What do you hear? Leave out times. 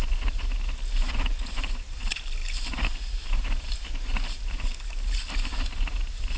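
Digging wet, muddy sand by hand and with a short shovel while clamming: irregular scrapes and squelches of sand and mud, over a steady low rumble.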